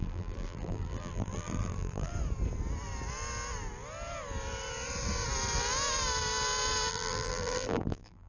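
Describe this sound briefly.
Brushless motors of a micro 113 mm quadcopter (Racerstar 1306 motors on a 3S battery) whining, the pitch wavering up and down with the throttle.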